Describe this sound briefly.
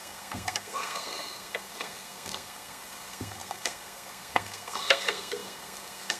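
Needle-nose pliers clicking and scraping against a rusted spring clip on a fuel line: scattered light metallic ticks.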